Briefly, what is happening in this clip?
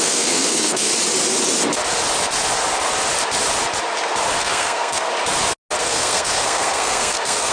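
Compressed-air spray gun hissing as it sprays primer thinned with acetone. The hiss is steady and broken by brief pauses.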